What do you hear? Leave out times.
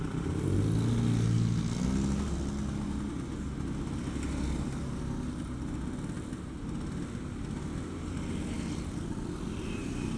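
1985 Vespa P150S scooter's two-stroke single-cylinder engine running as it rides slowly through traffic, heard from the rider's helmet.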